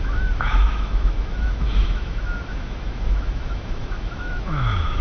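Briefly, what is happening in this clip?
Riverside ambience.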